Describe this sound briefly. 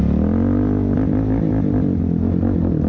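A Suzuki-built 400 cc single-cylinder four-stroke sport quad (the LT-Z400, also sold as the Kawasaki KFX400) running under load on a rough trail. The engine note rises and falls continually with the throttle.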